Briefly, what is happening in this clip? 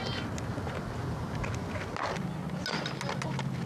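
Softball infield practice: sharp knocks of softballs being hit and smacking into leather gloves, repeated at irregular intervals.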